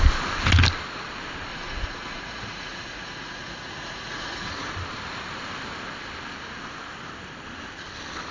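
Big-water whitewater rapids of the Humla Karnali rushing steadily around a kayak being paddled through them. A sharp knock about half a second in, with lighter thumps just before it and around one and a half seconds in.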